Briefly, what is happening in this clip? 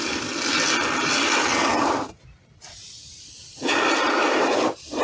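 Can of expanding spray foam hissing as it is dispensed.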